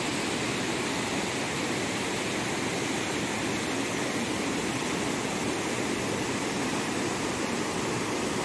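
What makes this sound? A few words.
rapids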